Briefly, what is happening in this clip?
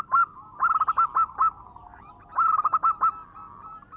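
Zebra dove (perkutut) singing.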